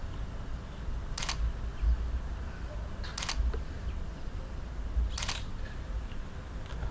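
Camera shutter clicking three times at even intervals about two seconds apart, each a short, sharp double click.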